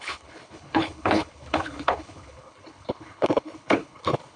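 A few sharp wooden-sounding knocks and clacks: a quick run of them between about one and two seconds in, then a single one near the end.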